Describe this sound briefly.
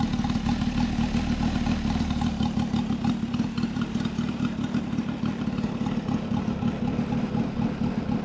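Saito FG-33R3 three-cylinder four-stroke gasoline radial engine of a large model biplane running steadily at low throttle.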